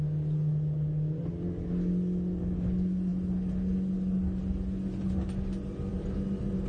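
Outboard motor pushing a small boat along on plane, running steadily at cruise. About one and a half seconds in its pitch rises as the throttle is opened, from about 4,200 rpm toward 5,800 rpm, and then holds at the higher speed.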